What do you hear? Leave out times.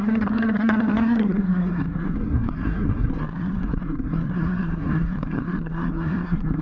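Losi DBXL 1/5-scale buggy's 29cc two-stroke petrol engine running hard, heard from a camera mounted on the buggy, its pitch rising and falling with the throttle.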